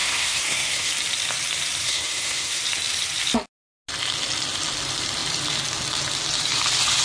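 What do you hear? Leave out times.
Chapli kebab patties of minced meat sizzling steadily as they fry in ghee on a flat tawa griddle, with a few sharp knocks in the later part.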